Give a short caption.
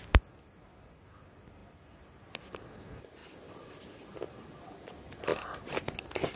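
Steady high-pitched insect trill, held without a break throughout, with a scattering of sharp clicks and knocks.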